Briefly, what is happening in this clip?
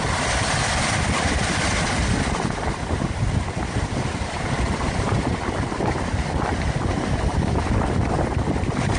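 Sea waves breaking on rocks and washing over a pebble shore, with wind buffeting the microphone.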